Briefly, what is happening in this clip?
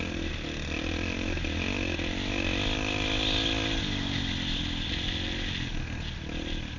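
Dirt bike engine running under way, revving up and down so that its pitch rises and falls several times, heard close up from the rider's own bike.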